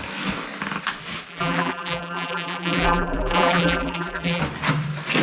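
Footsteps scuffing and crunching over gravel and debris on a concrete bunker floor, in a small hard-walled room. A low steady hum comes in near the end.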